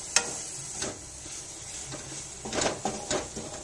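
A spatula scraping and knocking against a metal kadhai as crumbly roasted khoya is stirred, with a sharp knock about a third of a second in and a quick run of scrapes and knocks near the end.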